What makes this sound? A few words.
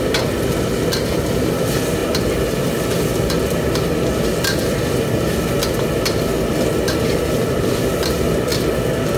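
stir-frying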